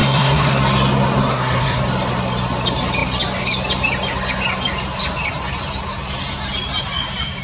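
Vehicle engine noise fading away after passing close by, leaving a steady low hum. Over it, small birds chirp in quick, high notes that come more often from about half a second in.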